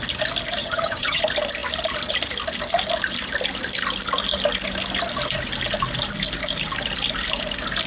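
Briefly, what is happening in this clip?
Aquarium water bubbling and trickling steadily, a dense patter of small splashes and drips.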